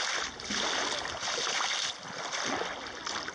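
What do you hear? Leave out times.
Water splashing and sloshing along a sea kayak's hull as it is paddled through choppy water.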